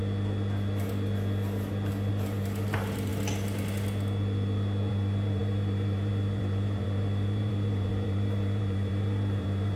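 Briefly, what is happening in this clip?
Gemsy industrial single-needle sewing machine running to top-stitch a fabric edge: a steady motor hum with a high whine throughout.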